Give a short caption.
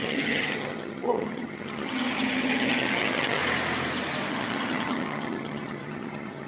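A car passing by on the road.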